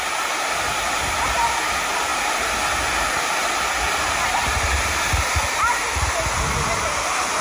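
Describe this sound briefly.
Waterfall pouring into a plunge pool: a steady rush of falling water.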